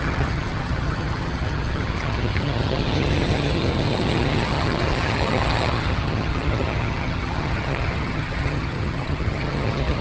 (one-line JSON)
{"title": "Donghe Township, Taitung County - At the seaside", "date": "2014-09-06 10:03:00", "description": "The weather is very hot, Sound waves", "latitude": "22.83", "longitude": "121.19", "altitude": "6", "timezone": "Asia/Taipei"}